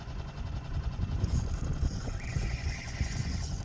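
Small outboard motor idling steadily, with wind buffeting the microphone. A higher hiss rises about one and a half seconds in and fades after about two seconds.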